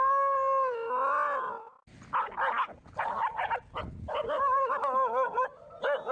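A dog howls in one long drawn-out call that breaks off suddenly, then a dog barks and yelps in quick short calls.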